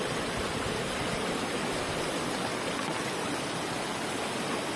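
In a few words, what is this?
stream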